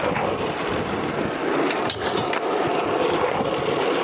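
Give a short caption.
Skateboard wheels rolling over rough, worn concrete: a loud, steady gritty rolling noise. Sharp clacks of the board popping and landing break in now and then.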